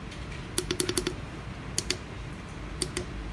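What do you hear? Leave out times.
Front-panel push buttons of a Maxwell FT200 PID temperature controller clicking as they are pressed to scroll its parameter menu and set a value: about a dozen light clicks in irregular groups.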